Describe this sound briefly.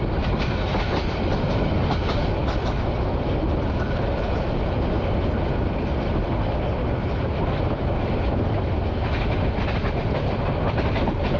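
Bangladesh Railway passenger train running along the line, heard from inside the carriage: a steady rumble of wheels on rails with scattered clicks of clickety-clack.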